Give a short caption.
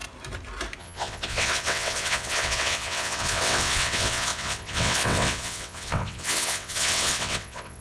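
Unboxing handling sounds.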